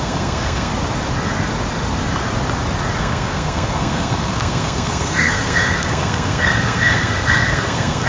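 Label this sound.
bird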